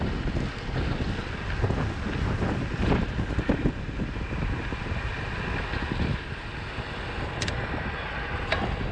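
Wind buffeting the camera microphone on a road bike during a fast descent, with steady tyre noise on the asphalt. A few sharp clicks come through, two of them about two-thirds of the way in.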